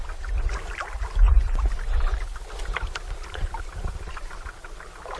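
Low rumble with faint scattered clicks and light water sounds around a small fishing boat, swelling briefly about a second in.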